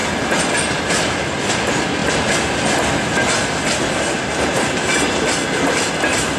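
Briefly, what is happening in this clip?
Freight wagons of a passing train rolling by close at hand: a steady rumble of steel wheels on rail, full of rapid clicks as the wheels run over rail joints, with a faint thin whine running through it.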